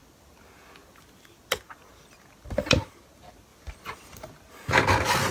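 Packaging being handled: a clear plastic tray insert and cardboard box give a few sharp plastic clicks, then a longer crinkling rustle near the end.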